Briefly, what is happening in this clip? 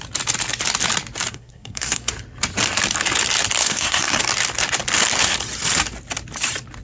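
A person chewing crunchy breaded, fried food with the mouth close to the microphone.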